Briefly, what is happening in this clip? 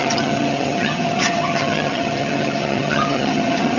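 A workshop machine running steadily, a constant hum and whir, with a few sharp clicks.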